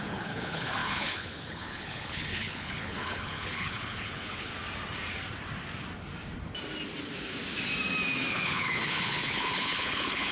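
The electric motors of the Ford SuperVan 4 whining as the van drives up the hill, high whine tones that slide in pitch over tyre and wind noise. Near the end a whine falls steadily in pitch as the van pulls away.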